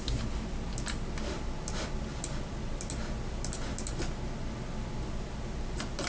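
Scattered computer keyboard and mouse clicks, single or in short clusters, with gaps of about a second between them, over a faint steady low hum.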